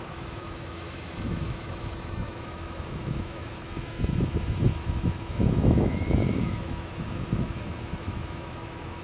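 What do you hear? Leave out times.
Modified pulling tractor's engine idling steadily.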